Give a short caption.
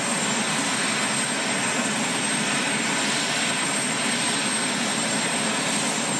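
Aircraft engines running steadily, with a constant high whine over an even rush.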